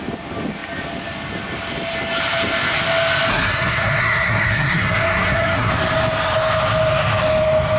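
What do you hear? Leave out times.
Jet engines of a Wizz Air Airbus A320-family airliner rolling out on the runway after landing.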